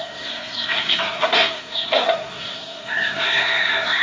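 A rooster crowing in the background, with a few sharp knocks, the loudest about two seconds in.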